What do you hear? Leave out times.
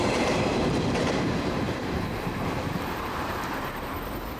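JR 115 series electric multiple unit running past on the track, its wheels clattering over the rails.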